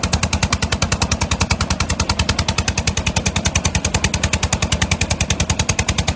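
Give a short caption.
The boat's open flywheel engine, a stationary diesel, running steadily with a fast, even chugging beat as it drives the boat along.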